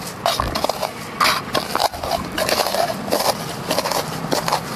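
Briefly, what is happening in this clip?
A piece of wood pounding and crushing shallots, garlic and turmeric in a shallow metal pan.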